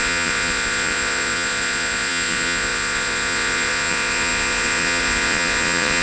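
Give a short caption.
A model plane's motor and propeller whining steadily, heard close up from the onboard camera over wind rush, its pitch wavering slightly.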